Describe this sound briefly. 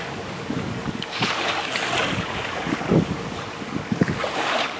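River water lapping at the bank.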